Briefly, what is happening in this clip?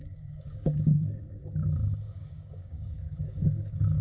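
Muffled low rumble of water heard through a submerged camera.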